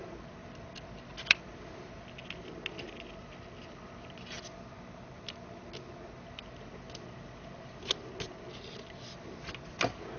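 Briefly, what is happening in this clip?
Irregular light clicks and taps with soft rustling as a mini hot glue gun is handled and small paper embellishments are pressed onto a page.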